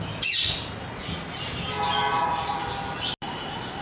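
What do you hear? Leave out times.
Birds in an aviary calling.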